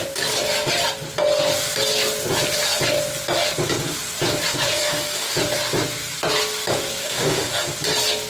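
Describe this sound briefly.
A metal spatula scrapes and knocks against a metal wok, stirring ground chili, shallot and garlic paste frying in hot oil, which sizzles.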